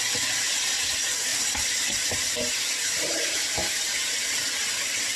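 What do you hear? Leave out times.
Sliced beef frying with shallots in a nonstick pan over medium-high heat: a steady sizzle.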